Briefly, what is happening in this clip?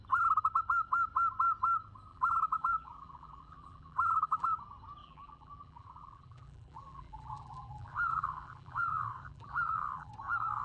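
Zebra dove (perkutut) cooing: phrases of clipped notes.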